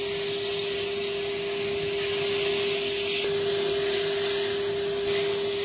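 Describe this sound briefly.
A steady mechanical hum from a parts washer.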